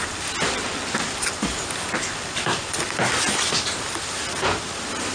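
Scattered light knocks and clicks from dog food bowls and dry kibble being handled on a wooden floor, the loudest knock about four and a half seconds in.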